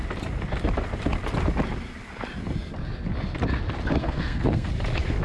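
Wind buffeting a helmet-mounted camera's microphone as a GT Fury Pro downhill mountain bike descends a dirt and gravel trail at speed, with its tyres rolling and the bike clattering in many quick knocks and rattles over the bumps. The rush eases briefly about one and a half seconds in.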